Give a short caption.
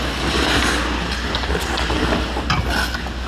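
Ice hockey play close to the goal: skate blades scraping and cutting the ice, with sharp clacks of sticks and puck scattered throughout.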